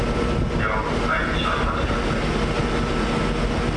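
Steady low drone of a research ship's engines and machinery running, with several fixed hum tones under a rushing haze.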